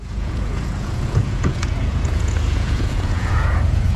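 Car engine running with a steady low rumble, and a couple of faint clicks about one and a half seconds in.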